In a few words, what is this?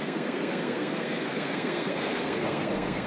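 ocean surf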